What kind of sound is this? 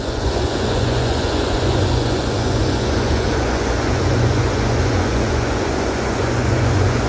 Sound effects > Objects / House appliances
WATRSpray-Samsung Galaxy Smartphone, MCU Water Hose, Angled Mode Nicholas Judy TDC
A water hose spraying in angled mode.
angled, hose, Phone-recording, spray, water